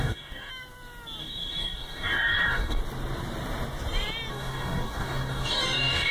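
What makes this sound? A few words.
cat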